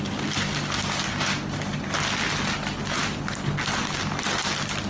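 Cotton Kalamkari saree being handled and folded on a tabletop: repeated rustles and swishes of the cloth, a few sharper ones, over a steady low hum.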